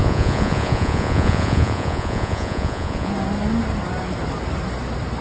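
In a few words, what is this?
floodwater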